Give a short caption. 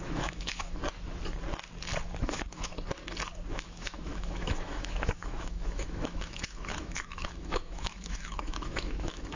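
Close-up crunching and chewing of a mouthful of dry black seeds: a dense, rapid crackle of tiny seeds breaking between the teeth.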